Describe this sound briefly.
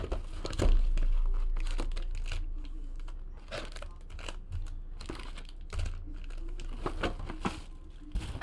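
Trading-card hobby box being opened and its packs handled: irregular knocks and rustles of cardboard and wrappers, with a few sharper knocks.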